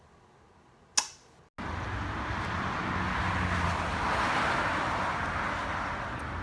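A single sharp click about a second in, then, after an abrupt cut, steady city street noise: a wide hiss of traffic with a low rumble underneath.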